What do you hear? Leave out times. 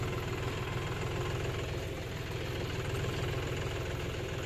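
John Deere 5039D tractor's three-cylinder diesel engine running steadily while driving, its note easing off briefly a couple of times.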